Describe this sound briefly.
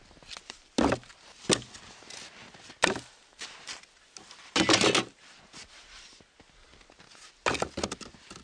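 Split firewood logs being dropped one by one into a plastic sled, each landing with a wooden thunk; about six thunks, unevenly spaced.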